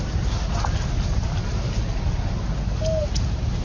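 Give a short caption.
Outdoor forest ambience: a steady low rumble with a few faint, short chirping animal calls and a couple of sharp clicks.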